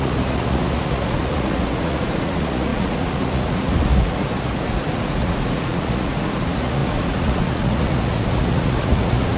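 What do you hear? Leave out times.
Several carpet-drying air movers and dehumidifiers running together, drying out a water-damaged office: a steady rushing fan noise with a low motor hum underneath.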